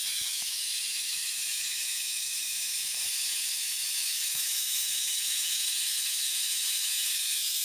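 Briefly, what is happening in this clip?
Steam hissing steadily from the La Pavoni Professional lever espresso machine's steam wand, growing gradually louder.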